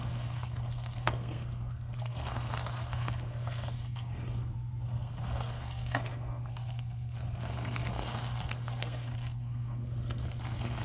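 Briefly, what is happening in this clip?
Hands pressing, squeezing and scooping soft powdered gym chalk in a glass bowl close to the microphone.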